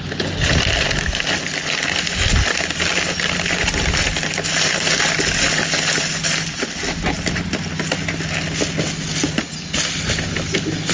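A steady low engine hum, with scattered clicks and knocks of small metal parts being handled.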